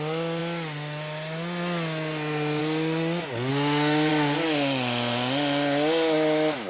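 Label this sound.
chainsaw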